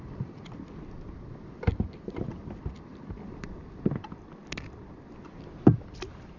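Scattered knocks and clicks from handling aboard a small inflatable fishing boat, over a steady background hiss; the sharpest knock comes about five and a half seconds in.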